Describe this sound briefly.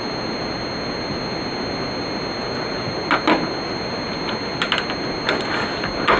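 Plastic clicks and taps of LEGO minifigures and pieces being handled and set down on a LEGO baseplate.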